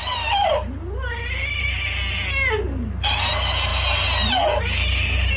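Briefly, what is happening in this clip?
A cat yowls at a talking hamster toy. Long rising-and-falling yowls trade back and forth with brighter, higher-pitched copies, the toy playing each yowl back, about five calls in all.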